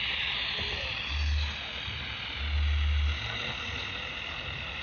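CB radio receiver on 27.025 MHz hissing with static, any signals too weak to make out under the noise. Two low rumbles on the microphone, the second lasting nearly a second.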